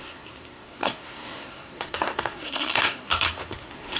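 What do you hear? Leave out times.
Tin snips cutting slits into the rim of a thin tin-can tube: a series of short, sharp metal crunches, irregularly spaced, with brief pauses between cuts.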